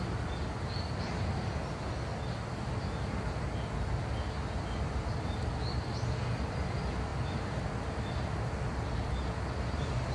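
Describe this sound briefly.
Outdoor ambience: a steady low rumble, with faint, short high chirps scattered throughout.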